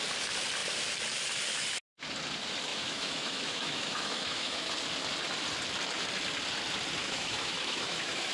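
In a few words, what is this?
waterfall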